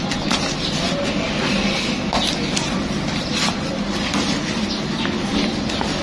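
Bundles of crisp new banknotes handled by hand: soft paper rustling with a few sharp snaps and taps as the stacks are picked up and set against each other. The loudest snap comes about two seconds in.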